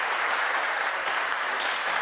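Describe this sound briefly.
An audience applauding, dense clapping that keeps up at a steady level.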